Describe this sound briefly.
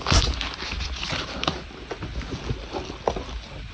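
Handling noises from unpacking a boxed humidifier.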